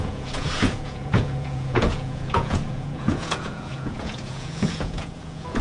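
A series of irregular knocks and clunks, roughly one or two a second, over a low steady hum.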